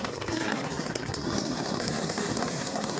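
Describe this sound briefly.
Engine of a Yak 54 radio-controlled model aeroplane running as the plane lands and rolls along the runway, under heavy wind buffeting on the microphone.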